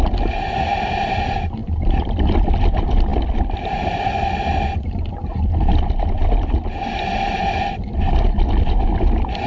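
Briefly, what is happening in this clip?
Diver breathing through an EXO-26 full-face mask on a scuba regulator.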